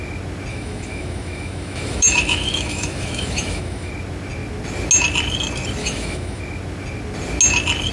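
Three sharp, glassy clinks, each ringing briefly, spaced about two and a half to three seconds apart. Under them runs a faint high tone pulsing in short repeated beeps.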